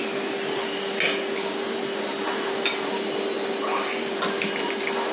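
A few sharp, separate clinks of a steel spoon against a steel bowl and a plate as food is scooped out and served, the loudest about a second in, over a faint steady hum.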